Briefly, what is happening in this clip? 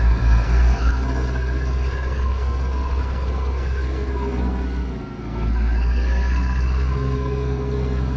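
Zetor 6340 tractor's diesel engine running under load, heard from inside the cab.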